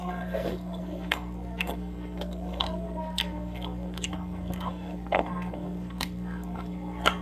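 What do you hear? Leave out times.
Close-miked chewing of a mouthful of fish curry and paratha, wet and smacking, with many sharp mouth clicks scattered throughout.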